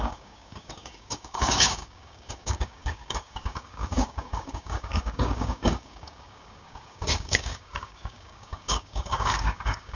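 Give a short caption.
A hen being held and handled on a concrete floor: scattered soft clicks, scuffs and feather rustles.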